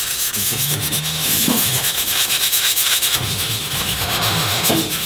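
A red abrasive pad and a cloth scrubbing quickly back and forth over the blades of a bronze feathering propeller, making a continuous rasping scuff. The blades are being prepped for a fresh coat of propeller antifoul.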